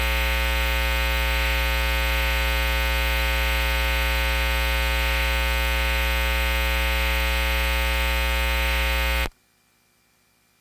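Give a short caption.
Steady electrical mains hum in the audio system, a low buzz with many even overtones.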